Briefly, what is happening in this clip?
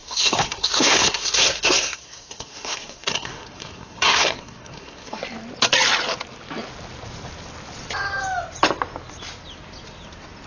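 Kitchen food-prep noises in metal bowls and pans.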